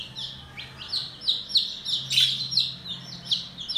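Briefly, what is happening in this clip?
Several few-days-old chicks peeping.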